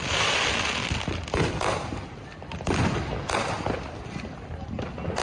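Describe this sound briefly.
Neighbourhood consumer fireworks.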